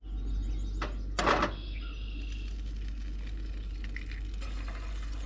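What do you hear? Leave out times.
Bacon strips sizzling in a frying pan on a propane camp stove.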